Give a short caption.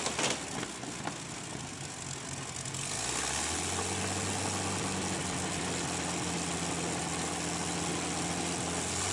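Rolls-Royce Merlin 27-litre V12 aero engine turning its propeller on a test stand.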